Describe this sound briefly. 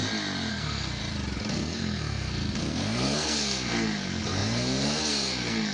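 Bajaj Pulsar 150's single-cylinder engine revved through its exhaust while standing: a few short throttle blips.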